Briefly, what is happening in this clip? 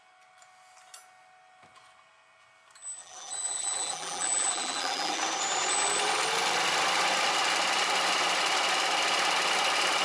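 A few clicks and knocks of handling.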